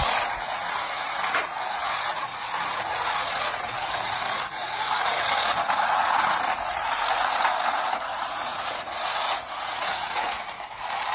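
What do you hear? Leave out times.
A toy remote-control car's small electric motor and plastic gears whirring as it drives, the sound rising and falling with the throttle.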